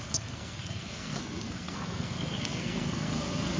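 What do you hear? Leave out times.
Low engine rumble of a motor vehicle, growing steadily louder as it approaches.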